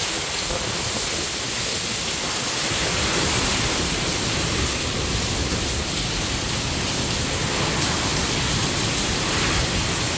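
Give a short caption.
Heavy monsoon rain pouring steadily in a storm, with wind rumbling on the microphone.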